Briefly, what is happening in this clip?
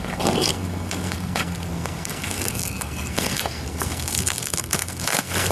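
Dry sheets of tree bark being handled and pressed against a stick frame: scraping and crackling.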